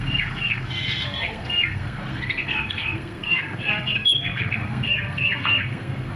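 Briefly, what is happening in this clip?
Cockatiels chirping: a rapid, continuous string of short whistled chirps, each falling in pitch.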